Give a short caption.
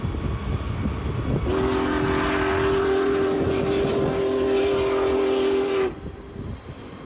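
Union Pacific Big Boy No. 4014 steam locomotive sounding its chord whistle in three long blasts, the last one shorter.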